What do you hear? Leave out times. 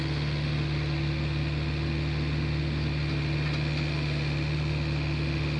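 Skid-steer loader's engine running steadily.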